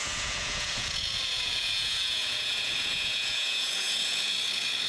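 Angle grinder running continuously under load, grinding through the welded seam of a steel lighting-ballast transformer case.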